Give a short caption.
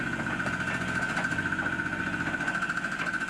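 Engine of a John Deere Gator six-wheel utility vehicle running as it is driven slowly up a ramp, its pitch shifting a few times with the throttle. A steady high whine runs over it throughout.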